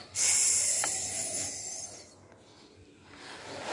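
Pencil scratching on a paper worksheet as a digit is written: a rasping hiss lasting about two seconds, then fainter scratching.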